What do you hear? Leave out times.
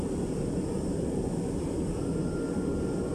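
Inside a moving MRT-3 light-rail car: the steady rumble of the train running along the elevated track.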